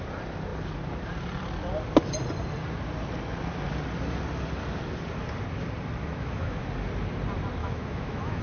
Μιχαήλ Καραολή, Ξάνθη, Ελλάδα - Mpaltatzi Square/ Πλατεία Μπαλτατζή 12:45
Medium traffic, people passing by.
Περιφέρεια Ανατολικής Μακεδονίας και Θράκης, Αποκεντρωμένη Διοίκηση Μακεδονίας - Θράκης, 12 May